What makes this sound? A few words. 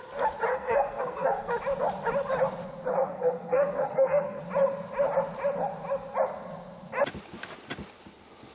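hunting dog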